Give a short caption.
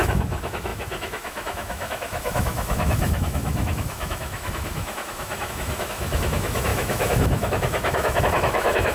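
Steam locomotive hauling a train of coaches as it approaches.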